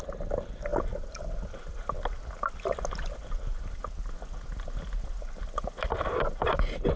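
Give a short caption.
Water heard through a submerged camera.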